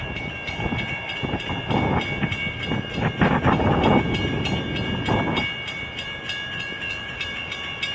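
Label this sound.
crossing bell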